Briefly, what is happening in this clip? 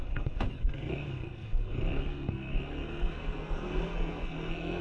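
Yamaha Breeze 125 ATV's single-cylinder four-stroke engine running under way, its revs rising and falling as the quad is ridden.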